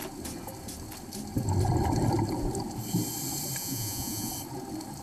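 Scuba diver breathing through a regulator underwater. About two seconds in comes a burst of bubbling exhaled air, then a second-and-a-half hiss of the regulator on the next breath in, with faint clicks throughout.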